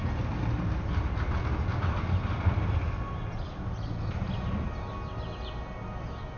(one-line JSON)
{"title": "Weststraße, Schkeuditz, Deutschland - about occupation of public acoustical space", "date": "2018-02-12 15:25:00", "description": "Zeitiger Nachmittag nahe dem Stadtzentrum Schkeuditz. Vögel, Mülltonnen, Flugzeug, Autos, Straßenbahn, Menschen, Blutooth-Beschallung etc.\nAufgenommen während eines Soundwalks im Rahmen eines Workshops zur Einführung in die Klangökologie am 12.Februar 2018 mit Lea Skubella und Maxi Scheibner.\nZoom H4n + Røde NT5.", "latitude": "51.40", "longitude": "12.22", "altitude": "115", "timezone": "Europe/Berlin"}